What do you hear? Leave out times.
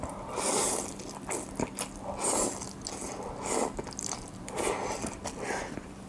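Close-miked eating of cold ramen.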